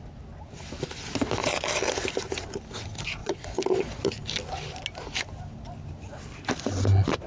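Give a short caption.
Handling noises: scattered clicks and knocks.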